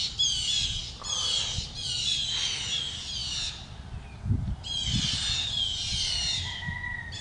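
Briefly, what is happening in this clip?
Birds calling outdoors at dawn.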